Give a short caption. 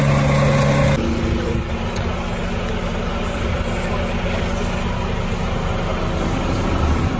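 Renault tractor unit's diesel engine idling steadily.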